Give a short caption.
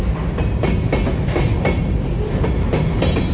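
Freight train rolling past, a steady low rumble with the wheels clacking over rail joints.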